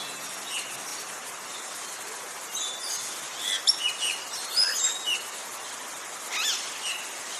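Bali myna giving short, high chirps and whistles, a quick run of them in the middle and one more call near the end, over a faint steady hiss.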